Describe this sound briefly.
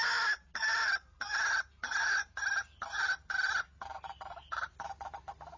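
White-breasted waterhen calls from a hunting lure recording.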